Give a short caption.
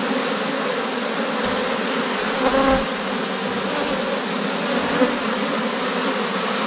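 Steady hum of a honeybee colony buzzing in an opened hive.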